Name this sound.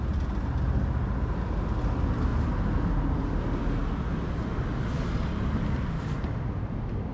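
traffic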